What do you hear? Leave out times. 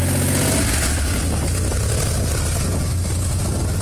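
Porsche 930 Turbo's air-cooled turbocharged flat-six running at low engine speed, a steady low exhaust note through the tailpipe.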